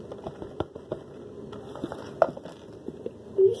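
Light scattered taps and clicks as powder is shaken from a container into a bowl of liquid, with one sharper click about halfway through, over a steady low hum.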